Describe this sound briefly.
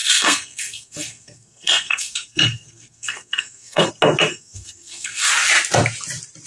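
Wooden rolling pin rolling out roti dough on a round board, with irregular knocks and clatter as the pin and board bump against the counter, and a short scraping rustle between the knocks.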